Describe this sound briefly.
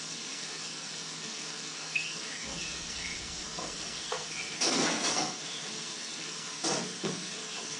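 Kitchen work sounds: a steady hiss underneath, with a few clatters of dishes and pans.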